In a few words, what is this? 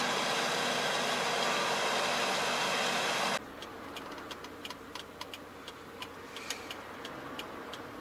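engine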